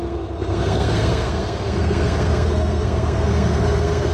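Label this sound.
diesel locomotive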